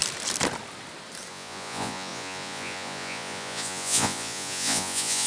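Footsteps on a dirt trail with leafy plants brushing past, a handful of uneven rustling crunches, the loudest and longest near the end, over a steady background hiss.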